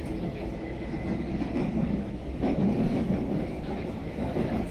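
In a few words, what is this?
metro train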